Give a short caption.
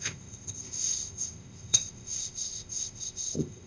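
A cloth rag wiping a small black metal rifle part: soft, scratchy rubbing in uneven bursts, with a few light clicks of the part against the hand or bench.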